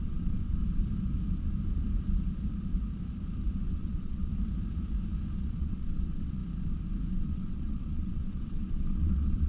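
Strong wind buffeting the nest-box camera's microphone: a low, gusting rumble, with a stronger gust about half a second in.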